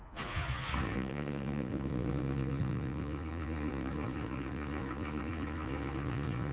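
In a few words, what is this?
car engine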